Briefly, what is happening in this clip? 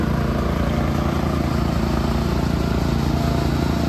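Engine of heavy concrete-pumping equipment running steadily, a low even hum with no change in speed.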